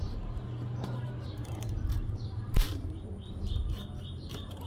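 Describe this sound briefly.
Knife cutting through bamboo strips.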